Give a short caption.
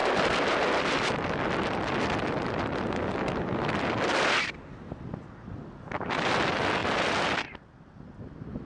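Wind rushing over the microphone of a camera mounted on the outside of a moving car, loud and steady.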